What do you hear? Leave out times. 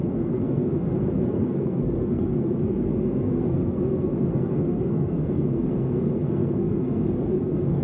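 Steady cabin drone of a Boeing 737-800 in flight, heard from a rear seat behind the wing: the CFM56-7B turbofan engines and rushing airflow making an even, unbroken noise with a constant low hum.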